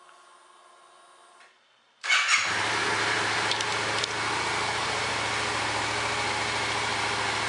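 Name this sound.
motorcycle engine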